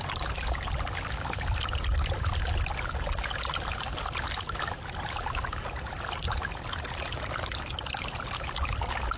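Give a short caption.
Meltwater trickling and gurgling under a sheet of ice over rock: a steady, grainy trickle.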